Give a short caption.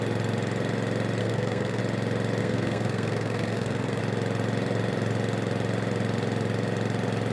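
Hyundai petrol lawn mower engine running steadily as the mower is pushed across the grass.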